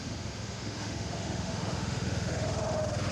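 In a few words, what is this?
vehicle engine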